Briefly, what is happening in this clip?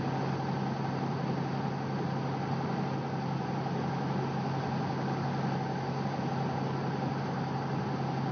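Cessna 172B's Continental O-300 six-cylinder engine and propeller droning steadily, heard from inside the cabin on final approach.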